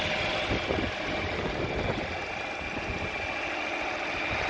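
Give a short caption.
1965 John Deere 4020's gasoline inline-six engine running steadily.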